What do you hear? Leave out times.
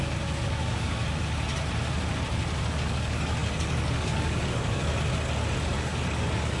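Tractor diesel engine running steadily under load, driving a tractor-mounted mini combine harvester as it cuts standing wheat.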